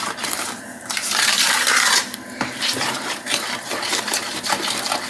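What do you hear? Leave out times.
Metal spoon stirring cornmeal into a wet batter in a plastic bowl: quick, rhythmic scraping and clicking of the spoon against the bowl.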